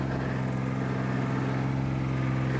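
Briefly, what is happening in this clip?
Yanmar US300D tractor's diesel engine running steadily at an even speed.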